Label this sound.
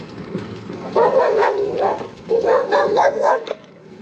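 dog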